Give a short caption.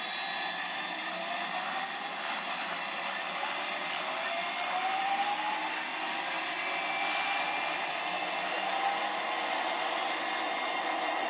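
Electric RC scale AH-1 Cobra helicopter with a 2.5 m rotor spooling up on the ground.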